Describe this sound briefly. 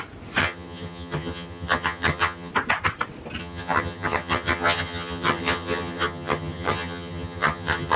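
Chef's knife dicing potatoes on a bamboo cutting board.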